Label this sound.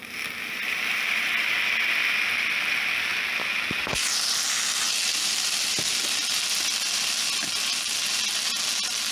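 frying pan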